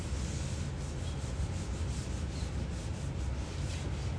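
Whiteboard eraser rubbing across a whiteboard, wiping off marker writing with a steady rubbing hiss, over a steady low hum.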